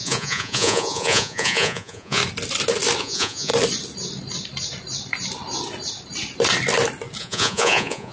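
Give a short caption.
Snap-off utility knife blade scraping and carving a dry, crumbly ball of re-molded soap, a quick irregular run of crunchy scrapes with bits of soap crumbling off.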